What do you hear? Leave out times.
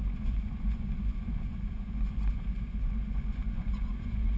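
Car engine heard from inside the cabin, running under load as the car climbs a steep hill, its low drone rising and falling in pitch with the throttle.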